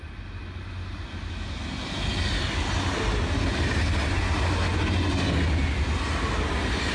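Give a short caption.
DB Class 612 diesel multiple units running past a station platform, engines giving a deep rumble with wheels clacking over the rails.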